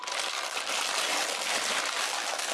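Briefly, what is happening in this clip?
Clear plastic wrapper crinkling and rustling in irregular surges with short pauses as it is handled and turned over.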